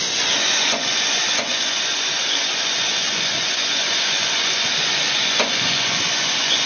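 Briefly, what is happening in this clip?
Oxy-fuel gas torch flame hissing steadily as it heats the welded joint of a camshaft mounted in a lathe until the joint glows red.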